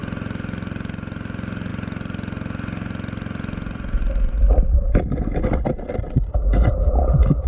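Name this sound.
underwater noise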